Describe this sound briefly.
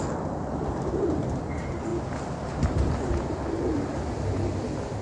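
Domestic pigeons cooing, many short coos repeated over and over, above a low steady rumble.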